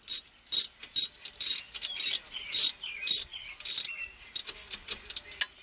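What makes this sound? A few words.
ratchet wrench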